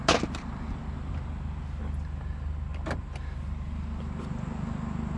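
A vehicle engine running steadily, with a few short sharp knocks, the loudest near the start.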